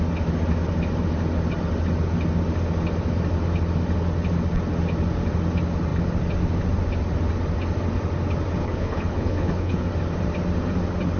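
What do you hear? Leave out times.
Heavy truck's engine droning low and steady inside the cab while driving slowly.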